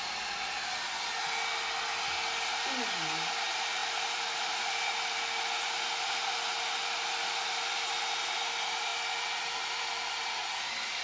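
Rotating hot air brush running: its fan blowing a steady rush of air with a faint hum under it, switched off shortly before the end.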